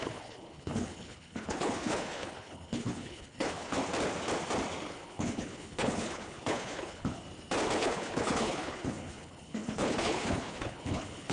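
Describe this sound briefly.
Aerial fireworks bursting overhead in a rapid, continuous series of loud bangs, with dense crackling clusters between the larger reports.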